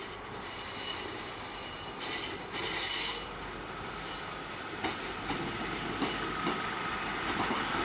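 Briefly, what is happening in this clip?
Diesel multiple-unit passenger trains running slowly over the station pointwork, wheels squealing against the rails.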